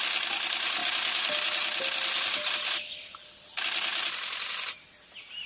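Cicadas buzzing in a loud, fast pulsing drone that cuts off abruptly about three seconds in, comes back briefly, and starts again near the end. A few faint bird chirps sound in the gaps.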